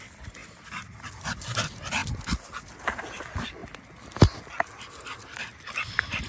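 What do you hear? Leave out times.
A dog panting from running after a ball.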